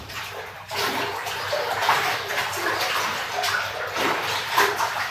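A hand swishing laundry detergent around in a bathtub of lukewarm water: steady sloshing and splashing that builds about half a second in and eases off near the end.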